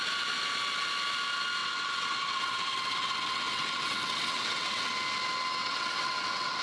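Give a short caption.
Jet engines of a B-52H Stratofortress taxiing: a steady whine with several high tones over a rushing noise.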